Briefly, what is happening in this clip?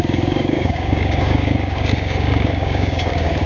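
Honda CRF230F's single-cylinder four-stroke engine running steadily at low revs on engine braking down a dirt trail, with the tyres crunching over loose ground.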